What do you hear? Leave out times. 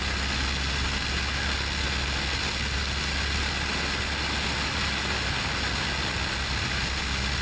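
A de Havilland Tiger Moth's Gipsy Major four-cylinder engine running steadily in flight, with a constant rush of slipstream, heard from the open cockpit.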